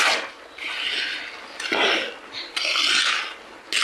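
Grated cassava being mixed by hand into beaten egg and sugar in a bowl: short wet rustling strokes, about one a second, as the fingers work the shreds into the batter.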